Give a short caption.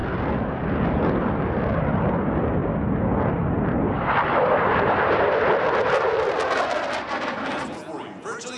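Blue Angels F/A-18 Super Hornet jets flying low overhead in formation.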